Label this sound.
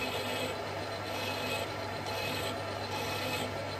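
lathe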